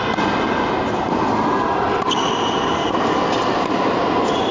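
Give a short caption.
Tennis rally on an indoor hard court: repeated racket strikes and ball bounces, with sneakers squeaking on the court surface, echoing in a large hall.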